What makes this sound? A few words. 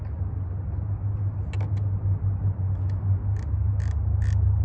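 ratchet wrench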